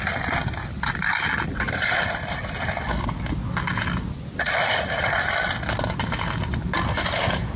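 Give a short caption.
A metal spoon scraping and clinking against a stainless steel bowl as cooked shellfish in their shells are scooped out and rattle onto a plate.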